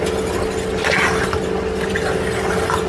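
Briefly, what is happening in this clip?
Wooden spatula stirring and scraping a thick, set coconut-milk and cornstarch pudding in a metal pot, with a few sharp clicks against the pot, over a steady hum.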